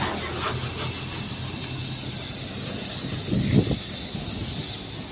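Goods truck's diesel engine running with a steady low hum and road noise, heard from inside the cab; a brief louder sound about three and a half seconds in.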